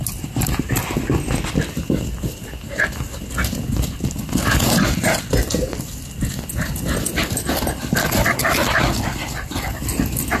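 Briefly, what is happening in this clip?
Shetland sheepdogs running and chasing on grass.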